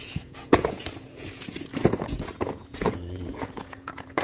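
Cardboard boxes and boxed parts being shifted and rummaged through: rustling cardboard with irregular knocks and clunks, the sharpest knock about a second in.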